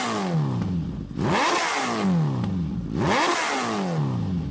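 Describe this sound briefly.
Suzuki Hayabusa inline-four sport bike with an aftermarket slip-on exhaust, standing still and idling steadily.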